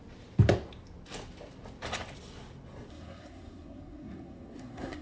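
Handling noises from cosmetic samples and their cardboard box: a single knock about half a second in, then a few soft clicks and brief paper rustles.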